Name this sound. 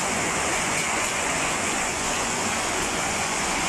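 rain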